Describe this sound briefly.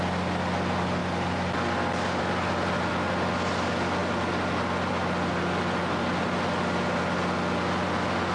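Stationary Acela Express train humming steadily at a station platform, a loud low drone that holds one pitch throughout.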